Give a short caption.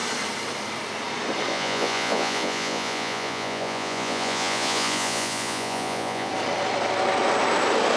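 East Coast InterCity 125 (HST) rolling past and away: Mark 3 coach wheels clattering on the rails.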